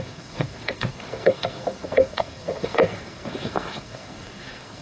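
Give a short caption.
Light knocks and clicks of lumber and a cordless circular saw being handled and set down on wooden boards.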